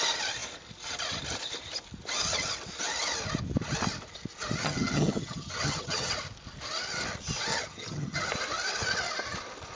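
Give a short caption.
Radio-controlled scale rock crawlers' electric motors and geared drivetrains whining as they climb over rocks, the whine swelling and dropping as the throttle is worked and stopping briefly a few times.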